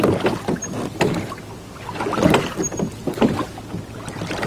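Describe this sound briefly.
Oars rowing a small boat.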